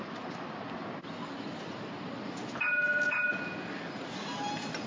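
A Melbourne C-class tram's bell sounding two loud dings about half a second apart over steady street hum, the tram's warning before it moves off.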